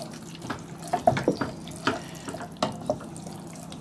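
A wooden spoon stirring a thick, wet meat-and-sauce mixture in a stainless steel saucepan, making irregular wet squelches and clicks.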